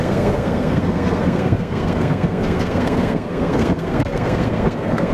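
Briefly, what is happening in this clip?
Loud, gusting wind rumbling on the microphone in the strong winds near a tornado, over a low, steady vehicle hum.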